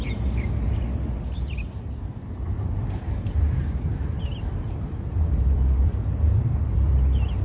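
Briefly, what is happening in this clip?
Outdoor ambience: a loud, uneven low rumble, with small birds giving short high chirps again and again.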